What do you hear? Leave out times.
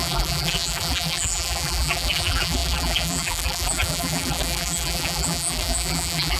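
Freshly lit kindling crackling inside a small titanium wood-burning firebox stove, with scattered small pops over a low steady rumble. A few faint bird chirps.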